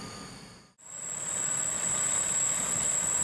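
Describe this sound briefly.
Engines of heavy lifting equipment, a mobile crane and a bucket truck, running steadily, with a high steady whine over the engine noise.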